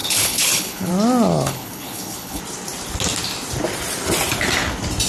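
Plastic Lego pieces clicking and rattling as they are handled and pressed onto a build, with a few sharp clicks in the second half.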